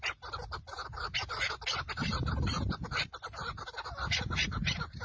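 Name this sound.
partridge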